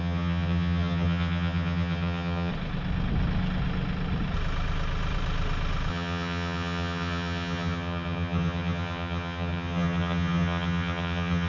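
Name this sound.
tractor engine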